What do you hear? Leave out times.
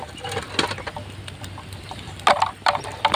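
Eggs clinking on a steel plate and knocking against each other and the metal pot as they are put into water to boil.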